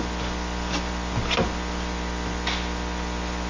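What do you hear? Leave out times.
Hand tools tapping and clicking lightly against a wooden workbench and clay slab a few times.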